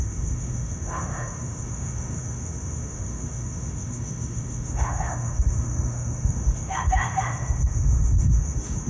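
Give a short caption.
Crickets trilling in one steady, unbroken high-pitched note, with a low rumble underneath and a few louder low bumps.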